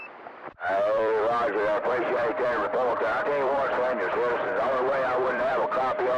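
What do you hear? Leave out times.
Speech over a CB radio receiver: the squelch opens on a weak signal carrying steady high whistles.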